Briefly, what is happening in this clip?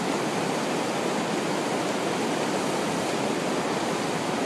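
Steady rush of whitewater from a river standing wave breaking in place, an even, unbroken roar of churning water that holds the same level throughout.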